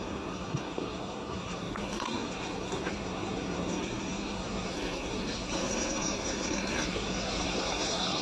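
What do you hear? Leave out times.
A vehicle engine running steadily, growing louder over the stretch, with a few sharp clicks over it.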